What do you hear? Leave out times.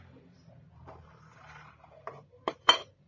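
A metal fork clinking against a ceramic bowl of beaten egg: a few sharp, scattered clinks.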